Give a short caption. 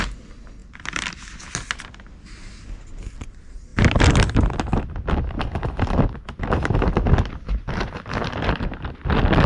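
Packaging crinkling and tearing as it is pulled open by hand.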